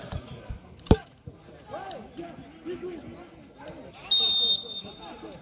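In an empty football stadium, a single sharp thud of a ball being struck comes about a second in, faint shouts from players follow, and near the end the referee gives a short, steady whistle blast.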